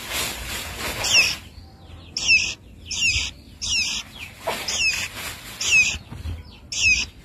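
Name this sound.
bird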